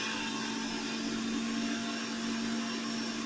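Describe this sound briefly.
Electric mixer grinder running at full speed with a steady motor hum and whir, its small stainless-steel jar whipping coffee powder, sugar and a little warm water into a froth.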